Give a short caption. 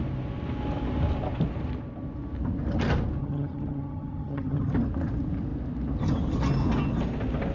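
Kobelco hydraulic excavator's diesel engine running steadily under load as the steel bucket digs sand and rock, with many sharp scrapes and knocks of stones against the bucket.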